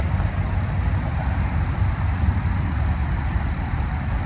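Outdoor ambience: a steady, unbroken high-pitched trill of calling wildlife over a low microphone rumble.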